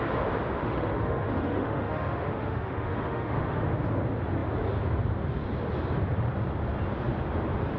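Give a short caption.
Airbus A330-300's Rolls-Royce Trent 700 jet engines at takeoff thrust: a loud, steady jet roar with a deep rumble as the airliner rolls down the runway and climbs away.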